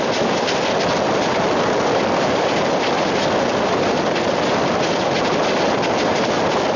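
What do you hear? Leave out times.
A train running along the track: a steady rumble of wheels on rails.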